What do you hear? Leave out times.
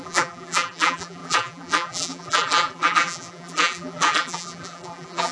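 Kitchen knife chopping carrot and potato on a plastic cutting board: runs of sharp taps, several quick cuts at a time, in three bouts with pauses between. A steady hum runs underneath.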